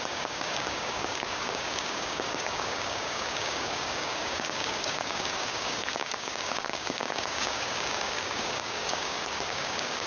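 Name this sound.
rain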